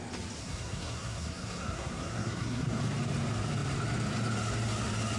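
An engine running steadily, with a low hum that gets louder about two seconds in.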